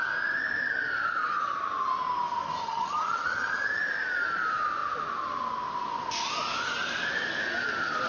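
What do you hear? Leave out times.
Police motorcycle siren on a slow wail, from a Metropolitan Police BMW F750.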